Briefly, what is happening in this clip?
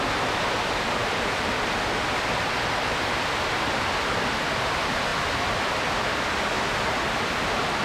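Shallow underground stream rushing steadily over rocks and a small cascade in a stone-lined tunnel.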